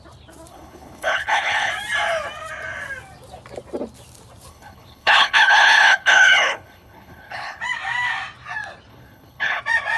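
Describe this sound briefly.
Gamefowl roosters crowing again and again, about nine crows.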